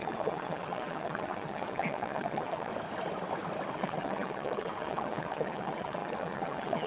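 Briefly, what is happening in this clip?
Freshwater stream running, a steady rushing wash of water.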